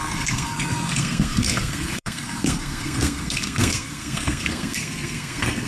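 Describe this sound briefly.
Small electric motors of battery-powered BRIO toy trains whirring steadily, with scattered clacks and knocks of wooden trains and track pieces being handled.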